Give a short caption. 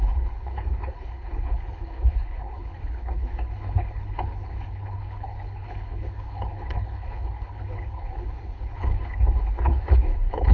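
Wind buffeting the microphone in a deep, steady rumble, with water washing past the hull of a small sailboat under way.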